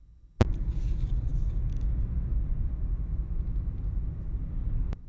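Low, steady rumble of a car driving, as heard from inside the cabin. Two sharp clicks, about half a second in and about four and a half seconds in, bracket a stretch where the rumble is much louder; the rumble drops once the camera settles into place.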